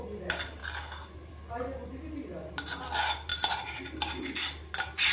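Stainless-steel cup being tapped and scraped by hand to empty mashed chickpeas onto a plate: a string of sharp metallic clinks and knocks, coming thicker in the second half with the loudest near the end.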